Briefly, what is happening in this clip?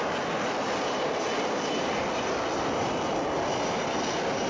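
Boeing 737-300 freighter's twin CFM56-3 turbofan engines running as the jet rolls on the runway: a steady loud jet roar with a faint high whine.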